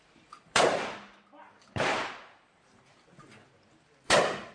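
Shotgun fired three times, the shots about a second apart and then about two and a half seconds apart, each one ringing out briefly.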